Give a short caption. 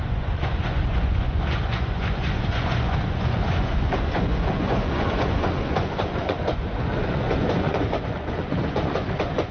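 Diesel locomotives hauling trains past, engines running with heavy low rumble.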